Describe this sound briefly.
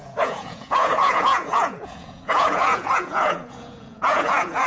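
Dogs barking furiously at each other through a metal gate, in about seven rapid volleys.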